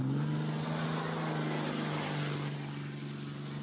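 A 6.7 Cummins inline-six turbo-diesel in a Ram pickup, driving past loud under throttle. Its note rises in the first half-second, then holds steady and fades a little near the end. This is the stock sound, with the grid heater and factory intake manifold still fitted.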